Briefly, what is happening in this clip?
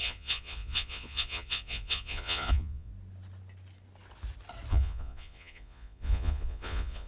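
Agawa Boreal 21-inch bow saw cutting through a dry, dead log in quick, even back-and-forth strokes.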